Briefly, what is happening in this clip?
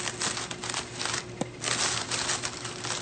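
Brown honeycomb packing paper crinkling and rustling.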